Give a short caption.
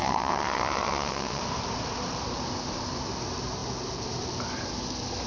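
Steady rushing noise with a faint low hum underneath, even throughout.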